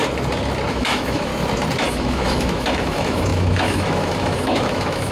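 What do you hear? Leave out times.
Mini hand bicycle pump being stroked.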